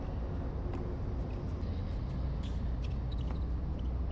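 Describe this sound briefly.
Tennis rally: a few sharp racquet-on-ball strikes.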